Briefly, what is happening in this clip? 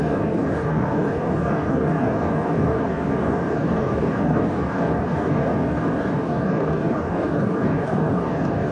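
Aircraft cabin noise in flight: a loud, unbroken rush of engines and airflow with a few faint steady tones, heard from inside the cabin.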